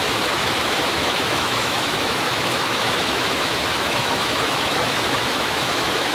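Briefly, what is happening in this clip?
Flowing stream water.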